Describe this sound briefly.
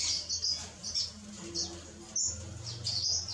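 Small aviary finches and waxbills chirping and twittering, many short high calls overlapping one another.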